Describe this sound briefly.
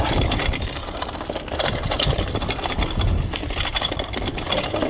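Mountain bike rolling down a dirt forest trail: tyres running over dirt and leaves and the bike rattling and clicking over bumps, with a steady low rumble underneath.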